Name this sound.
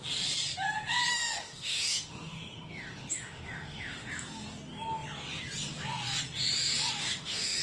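friarbird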